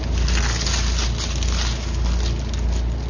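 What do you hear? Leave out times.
Small clear plastic bags of diamond painting drills crinkling and rustling irregularly as they are handled, over a steady low hum.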